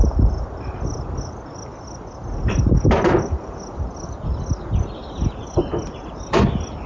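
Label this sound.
horse hoofbeats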